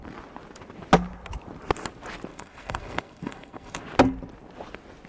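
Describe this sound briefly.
A dry deadwood pole being beaten against a tree trunk to break it into firewood lengths.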